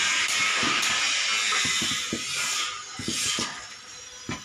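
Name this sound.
steamer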